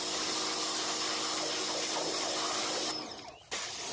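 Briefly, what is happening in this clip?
Pressure washer running, its jet spraying onto algae-covered pond rocks and water.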